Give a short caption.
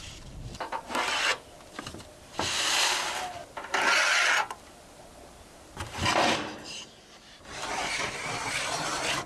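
Several short bursts of rubbing and scraping as a thin metal sheet and a plywood board are slid and handled on a wooden workbench.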